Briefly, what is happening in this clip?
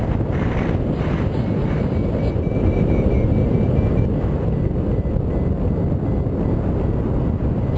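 Steady rush of airflow over the microphone of a camera mounted on a paraglider's risers in flight, a dense low noise at an even level.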